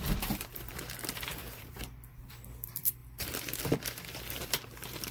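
Crinkling and rustling, with scattered small clicks, as plastic bags and strands of stone and glass beads are handled.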